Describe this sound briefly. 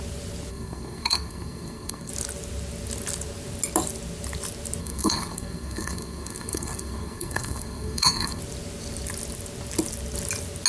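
Scattered short, sharp wet clicks and taps, about eight of them, a few in quick pairs, over a faint steady hum.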